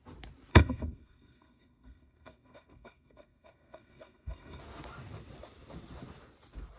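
An aerosol can of hair mousse set down with a single sharp thump about half a second in, followed by light handling clicks. From a little past the middle, a soft steady rustle of hands rubbing mousse foam between the palms.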